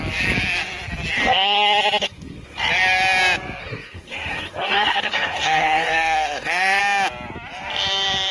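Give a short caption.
Zwartbles sheep bleating repeatedly, several voices overlapping, each call quavering in pitch, as the flock crowds round a feed trough expecting to be fed.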